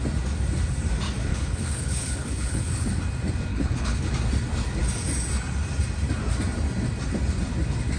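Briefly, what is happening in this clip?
Freight train of tank cars rolling past, a continuous rumble of steel wheels on the rails with faint steady high tones above it.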